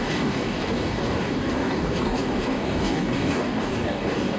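Norfolk Southern manifest freight train's cars rolling past close by: steady loud rumble of steel wheels on rail, with faint clicks over the rail joints.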